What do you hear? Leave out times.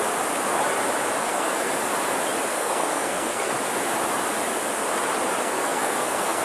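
Many Concept2 rowing ergometers' air-resistance flywheels whirring together, blending into a steady, loud rushing noise.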